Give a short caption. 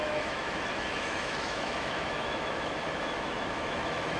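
Class 47 diesel locomotive, its Sulzer V12 engine running, hauling a rake of freight wagons past with a steady rumble of wheels on rail.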